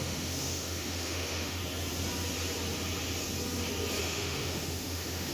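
Steady workshop machinery noise: a low electrical hum with a steady hiss over it. The hiss stops abruptly at the very end.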